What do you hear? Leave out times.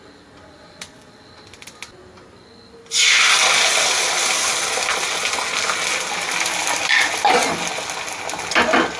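Beaten egg sizzling on a hot oiled tawa.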